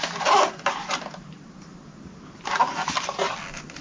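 Handling noise from a plastic-cased variable frequency drive being turned over in the hands: brief rustling and scraping with small clicks, loudest about half a second in, then another short spell near three seconds.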